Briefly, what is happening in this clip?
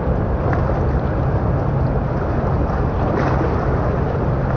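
Steady outdoor ambience with a low engine hum and a few light knocks.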